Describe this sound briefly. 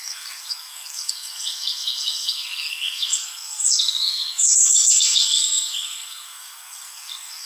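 Outdoor birdsong.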